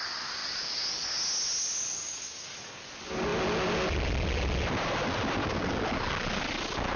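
Heavily distorted, clipped meme-edit audio. Over the first three seconds a high whistle dips and then rises through a harsh hiss. About three seconds in, a loud wall of harsh noise cuts in and runs on, with a heavy bass rumble a second later.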